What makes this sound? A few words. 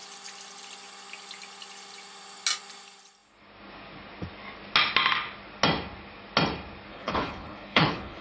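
hammer on anvil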